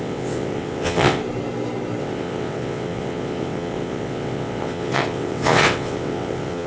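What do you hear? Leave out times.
Large metal tailor's scissors knocking down onto the sewing table.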